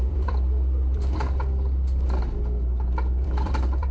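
ADL Enviro400 double-decker bus under way, heard from on board: a steady low engine drone with irregular rattling and clicking from the bodywork and fittings.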